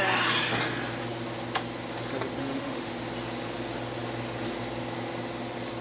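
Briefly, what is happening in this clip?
A steady electric machine hum in a workshop, with scattered clicks and taps and faint voices in the background.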